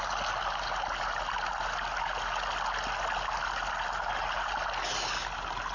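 A white-noise recording of running water, a steady stream-like rush, playing in the background, with a short high hiss near the end.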